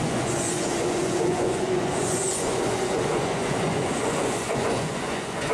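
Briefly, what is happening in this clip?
Kintetsu 1252-series electric train pulling out of the station and accelerating past at close range. Its traction motors whine in several rising tones over the running noise of the wheels on the rails.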